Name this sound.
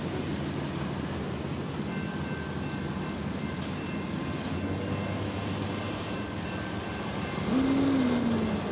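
freight train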